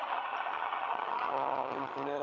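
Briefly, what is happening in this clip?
Players and spectators shouting and calling out in an echoing sports hall, with a few sharp ball kicks or bounces on the hard floor.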